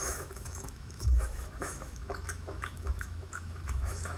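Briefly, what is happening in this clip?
Close-up chewing and biting of braised whole octopus: many small wet mouth clicks over soft low thumps.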